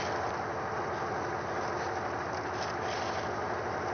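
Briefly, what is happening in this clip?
Concrete mixer's engine running steadily as the drum turns.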